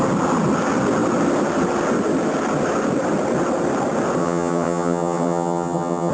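A heavy church bell rolling and scraping over the ground, a steady rumble.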